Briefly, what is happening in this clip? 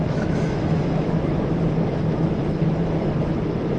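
Police patrol car at about 140 mph, heard from inside the cabin: a steady, loud drone of engine, tyres and wind.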